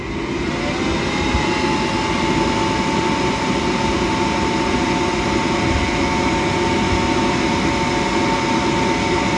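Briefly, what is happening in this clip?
A click.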